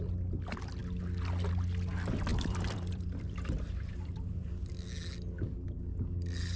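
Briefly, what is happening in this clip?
Kayak's battery-powered electric motor humming steadily.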